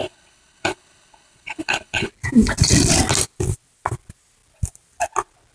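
Small clicks and taps of plastic Lego pieces being handled on a table while a minifigure is fitted with its swords and stood up, with a louder stretch of rustling handling about halfway through.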